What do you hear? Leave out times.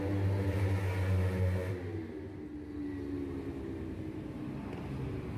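Steady road traffic rumble.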